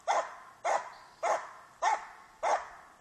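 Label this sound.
dog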